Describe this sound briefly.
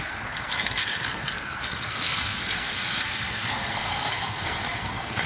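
Farm tractor's diesel engine pulling a stalk shredder through standing cornstalks, with the shredder's rotor running behind it: a steady working rumble.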